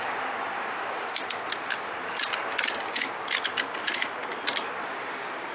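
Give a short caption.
Ratchet strap buckle being cranked.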